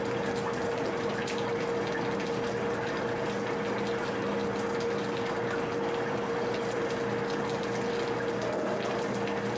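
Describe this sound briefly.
Steady rain with water running and dripping from leaky gutters, scattered drips through it, over a faint steady hum.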